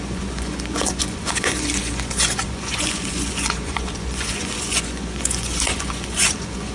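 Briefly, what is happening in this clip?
Shaving-cream slime, activated with laundry detergent, being squeezed and kneaded by hand in a glass bowl: quiet, irregular squelches and crackling pops.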